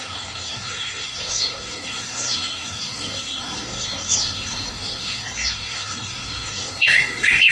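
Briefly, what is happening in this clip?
Male greater green leafbird (cucak ijo) singing in three bursts of quick, sharp whistled notes.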